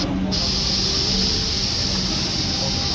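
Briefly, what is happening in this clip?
Heritage train carriage running along the track, heard from an open window: a steady hiss over a low hum and rumble.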